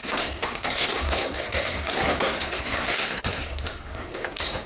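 A crinkly plastic snack bag being pulled open and handled by hand: a dense run of irregular crackles and rustles.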